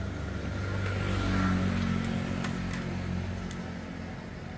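A motor vehicle's engine passes close by, its low hum swelling to its loudest a second and a half to two seconds in and then fading. A few light metal clinks of cooking utensils sound over it.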